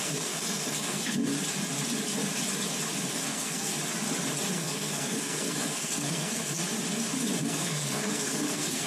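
Water running steadily in a shower whose supply is still on, while the valve is worked on. There is one short knock about a second in.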